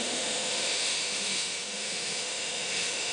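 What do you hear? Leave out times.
Electric drive of a radio-controlled John Deere forage harvester model whining at a steady, slightly wavering pitch over a steady hiss while it runs and blows chopped grass into a trailer.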